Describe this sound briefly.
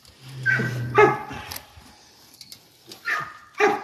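A dog barking a few times with quiet gaps between.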